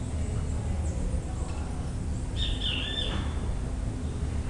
Cl., Medellín, Antioquia, Colombia - Ambiente CPTV
Ambiente grabado en el centro de producción de televisión de la Universidad de Medellín, durante el rodaje del cortometraje Aviones de Papel.
Sonido tónico: voces, pájaros cantando.
Señal sonora: objetos moviéndose.
Equipo: Luis Miguel Cartagena Blandón, María Alejandra Flórez Espinosa, Maria Alejandra Giraldo Pareja, Santiago Madera Villegas, Mariantonia Mejía Restrepo.
4 October, 08:21